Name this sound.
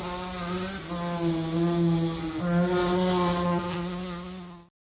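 insect buzzing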